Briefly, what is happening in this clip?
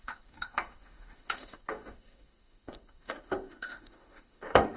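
Light metal clicks, taps and scrapes of a thin hand tool working at the upper mount of a bonnet gas strut to push out its retaining split pin. The taps are irregular.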